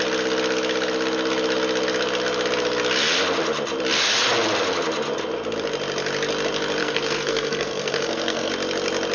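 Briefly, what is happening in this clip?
Ford OHC 'Pinto' 2.0-litre four-cylinder engine on a test stand starting up.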